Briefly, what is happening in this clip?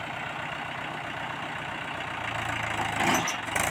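Mahindra 575 DI four-cylinder diesel tractor engine idling steadily.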